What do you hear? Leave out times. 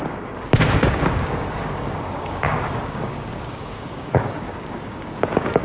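Aerial fireworks shells bursting: about a dozen sharp bangs, some in quick groups of two or three, each trailing off in a rumbling echo.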